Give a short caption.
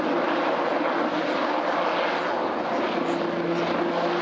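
Eurocopter X3 hybrid helicopter flying past: a loud, steady drone of its twin turboshaft engines, main rotor and two side-mounted propellers.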